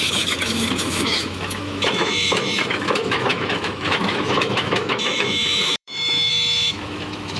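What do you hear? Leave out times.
L&T-Komatsu crawler excavator working, its diesel engine running steadily under load while the bucket scrapes and crunches through dry sand.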